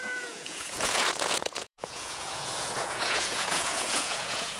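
Snowboard sliding and scraping over thin, wet snow, louder for a moment about a second in, with a short shouted call at the start and faint voices. The sound drops out abruptly for an instant about two seconds in.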